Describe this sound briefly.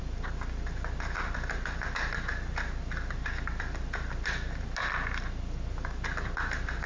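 A deck of tarot cards being shuffled by hand.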